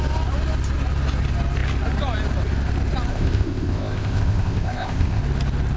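Cruise ship tender lifeboat's engine idling alongside the pier, a steady low rumble, with people talking faintly over it.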